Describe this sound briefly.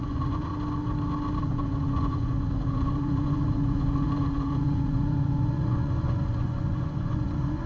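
Outboard drag boat engine running at speed with a high, steady note.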